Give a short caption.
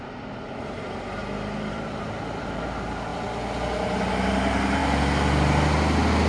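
Heavy diesel lorries, among them Scania and ERF trucks, driving past one after another, their engines swelling and fading as each one goes by.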